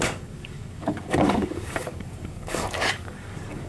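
A few faint, short rustles and knocks of welding cables and a gas hose being handled on a tabletop.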